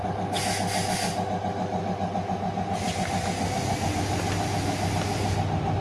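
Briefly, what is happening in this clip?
A machine running steadily, a constant low hum with a wavering steady tone above it, and spells of high hiss that come and go several times.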